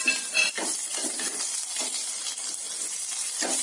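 Garlic cloves, curry leaves and mustard seeds sizzling and crackling in hot oil in a clay pot as a tempering, with a couple of sharp clinks about half a second in. A ladle scrapes through the pot near the end, stirring.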